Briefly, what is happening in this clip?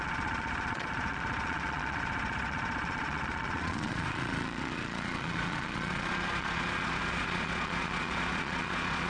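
Lifan KP460E 20 hp engine running with the straight-cut spur gears of the homemade gear-type reverse gearbox whining.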